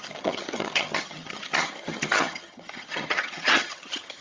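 Plastic blister packaging of a toy capsule crinkling and crackling as it is handled, in a string of irregular sharp rustles.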